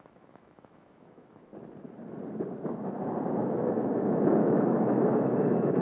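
Steam locomotive running noise, a rough rushing rumble that fades in about two seconds in and swells to full loudness as the engine draws near.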